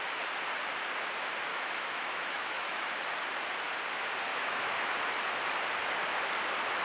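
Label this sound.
creek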